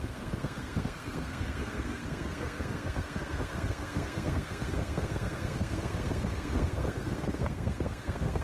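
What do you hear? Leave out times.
Speedboat engine running steadily.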